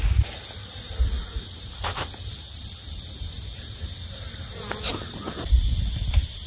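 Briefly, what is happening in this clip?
Insects chirping outdoors.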